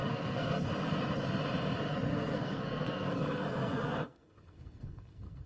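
MSR Pocket Rocket 2 gas canister stove burning with a steady hiss under the pot, shut off suddenly about four seconds in.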